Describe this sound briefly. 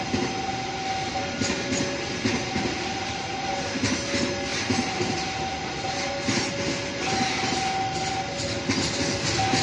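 Container freight train's flatcars rolling past at close range, wheels rumbling and clattering over the rails with irregular rattles.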